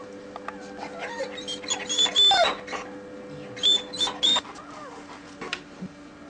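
Newborn German Shepherd puppies squealing in short, high-pitched cries, a loud burst about two and a half seconds in and another cluster about four seconds in, then only faint squeaks.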